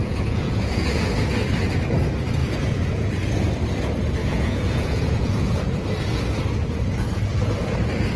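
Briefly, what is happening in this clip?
Tank cars of a CSX ethanol freight train rolling past: a steady low rumble of steel wheels on the rails, with recurring clatter from the wheels and couplers.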